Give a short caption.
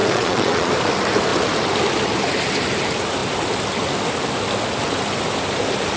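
Shallow rocky stream rushing and splashing over stones, a steady rush of water.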